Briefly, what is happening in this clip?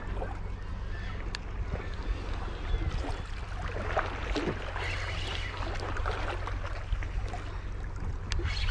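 Seawater washing and lapping against the rocks in irregular surges, over a steady low rumble of wind on the microphone.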